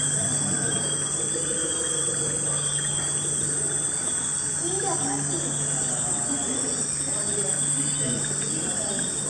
Tropical Bird Sounds 02
Taken during a field trip at the Natural History Museum in Barcelona, Spain (2019). A collection of sounds of different bird species, a few of them already extinct.